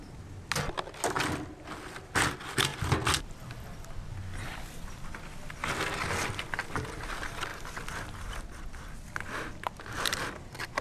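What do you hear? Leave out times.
Fresh green palm leaves rustling and crackling as they are handled and laid out on a metal tray, with irregular scrapes and sharp clicks.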